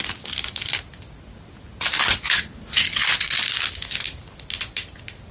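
Small plastic bags of round diamond-painting drills crinkling as they are handled and set down, in several short bursts with pauses between.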